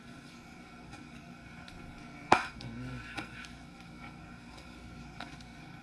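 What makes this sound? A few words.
helmet snap button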